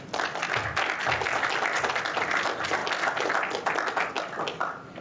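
An audience applauding, many hands clapping at once; the applause dies away near the end.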